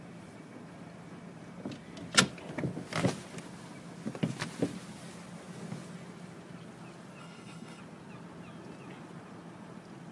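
Boat's motor humming steadily at low speed, with a few sharp knocks and short bursts of noise in the middle.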